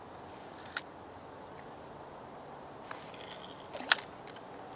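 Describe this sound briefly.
Steady high-pitched drone of insects.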